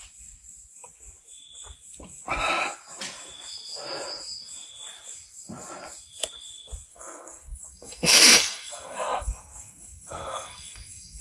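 A person's breathing close to the microphone, in short noisy breaths about a second apart, with one much louder, sharp burst of breath about eight seconds in.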